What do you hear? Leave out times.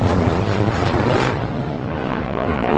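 Jet engines of Blue Angels F/A-18 Super Hornets flying overhead: a continuous loud jet roar that ebbs and swells as the aircraft pass.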